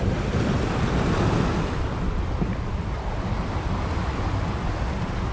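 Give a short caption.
Ocean surf washing onto a sandy beach.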